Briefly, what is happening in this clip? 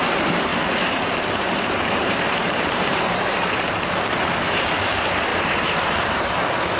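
Model trains running on the layout's track: a steady rumble and clatter of wheels on rail.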